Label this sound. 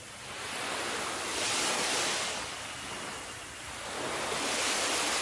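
sea waves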